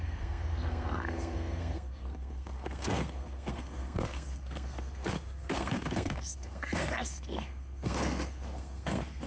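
Boots crunching through an icy crust on snow in walking steps, a series of sharp, irregular crunches that begin about one and a half seconds in.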